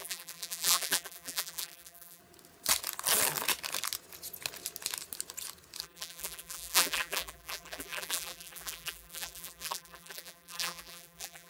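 Plastic trading-card pack wrapper being crinkled and torn open: a quiet run of crackles and crinkles, with a longer rip about two and a half seconds in.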